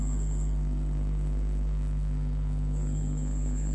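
Steady electrical hum, one low tone with a ladder of higher overtones, holding unchanged throughout, with no other event.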